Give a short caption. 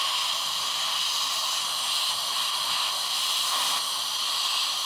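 Dental suction hissing steadily as the saliva ejector draws air and saliva from the patient's mouth.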